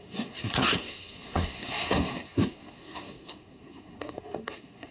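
Soft scattered knocks and scuffs with brief rustling in a quiet room, from someone moving about: footsteps and clothing or handling noise. The loudest knocks come about a second in and just after two seconds.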